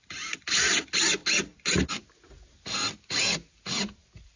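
DeWalt cordless drill running in a series of short bursts at the window trim: five quick pulls of the trigger in the first two seconds, the last one the loudest, then three more.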